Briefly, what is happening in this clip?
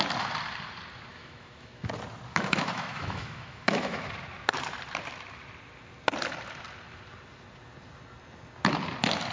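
Baseballs smacking into catchers' mitts during a pitching session, about eighteen sharp pops at irregular intervals, sometimes two or three close together.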